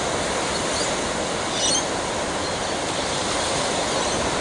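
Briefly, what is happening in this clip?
Ocean surf washing and breaking in a steady wash of noise.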